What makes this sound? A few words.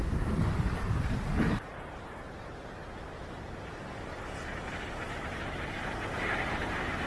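wind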